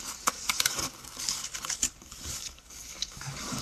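Hands working the lid of a large cardboard box open: cardboard scraping and rubbing, with a scatter of sharp clicks and taps.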